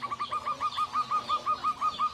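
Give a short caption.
Zebra dove (perkutut) cooing.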